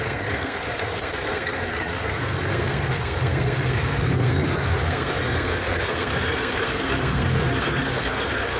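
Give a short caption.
Pan of spaghetti in cherry tomato and squid sauce cooking on a gas stove: a steady rushing, bubbling noise.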